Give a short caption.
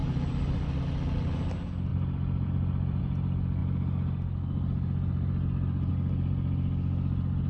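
A fishing boat's engine running steadily, a low, even drone.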